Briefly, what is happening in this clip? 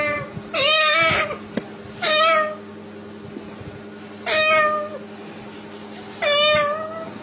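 White cockatoo meowing in imitation of a cat.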